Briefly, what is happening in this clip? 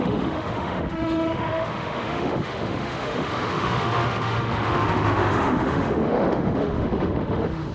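Coach bus running past on the road with steady, loud traffic and engine noise, and horn tones sounding at times.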